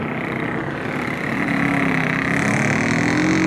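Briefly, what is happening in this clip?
Several motorcycle engines running and revving: the pitch climbs and falls again and again as the bikes accelerate and ease off, with a steady engine hum underneath.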